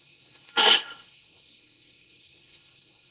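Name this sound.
peanut plants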